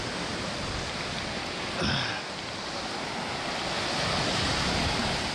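Surf washing onto the beach as a steady rushing hiss, with wind on the microphone. There is a brief bump a little over one and a half seconds in.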